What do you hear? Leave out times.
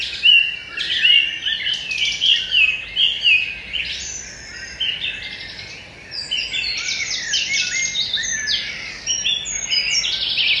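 A chorus of several songbirds singing at once, with overlapping chirps and fast trills.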